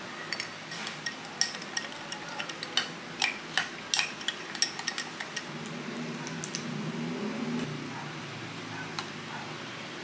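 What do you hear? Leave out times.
A metal spoon stirring coffee in a drinking glass, clinking against the sides.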